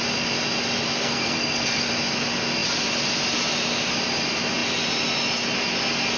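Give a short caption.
Holztek high-speed six-sided CNC drilling machine running as it machines a wood panel: spindle whine over the steady rush of its dust extraction.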